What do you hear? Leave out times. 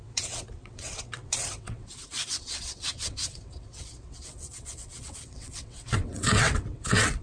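Cucumber being rubbed with salt, a run of short gritty rubbing strokes.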